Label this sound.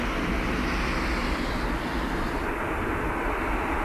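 jet engine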